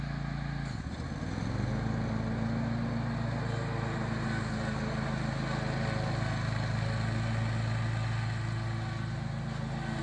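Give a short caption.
Zero-turn riding mower's 24.5 hp 708cc V-twin engine running steadily.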